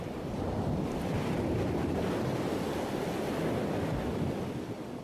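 Surf-like rushing noise that swells about two seconds in, then slowly fades out.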